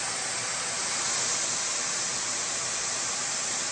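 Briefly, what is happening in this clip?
Targeted cryotherapy machine's handpiece spraying a jet of freezing gas.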